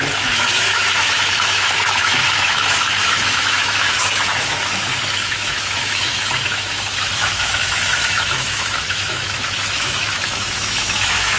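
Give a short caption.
Deep frying in a pot of hot oil: a steady sizzling and bubbling as a coiled sausage cooks and is turned with wooden chopsticks.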